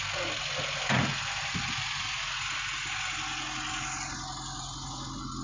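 Autobianchi A112 Abarth's freshly rebuilt four-cylinder engine idling steadily, with one sharp knock about half a second in.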